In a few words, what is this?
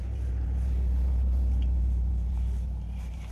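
rumble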